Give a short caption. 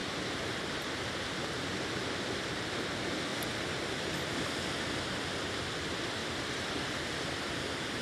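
Steady rushing of river water and wind, an even noise with no rhythm.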